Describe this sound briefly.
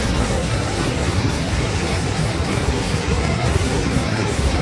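Flash-flood torrent of muddy water rushing through town streets: a loud, steady rush of water.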